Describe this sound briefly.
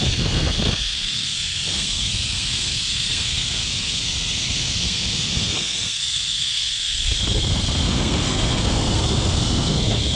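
Zip line trolley pulleys running fast along the steel cable.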